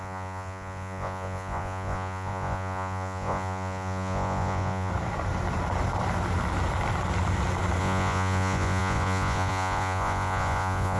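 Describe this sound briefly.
A vehicle driving on a rough road.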